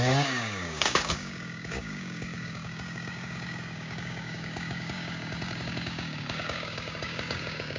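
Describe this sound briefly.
Large two-stroke chainsaw cutting through a rain tree trunk at full throttle, its pitch dipping again and again as the chain loads up in the wood.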